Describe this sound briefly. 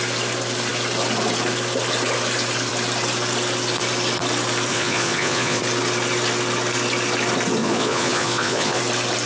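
Saltwater aquarium filtration running: a steady rush of flowing, trickling water over a constant low pump hum. A few brief knocks.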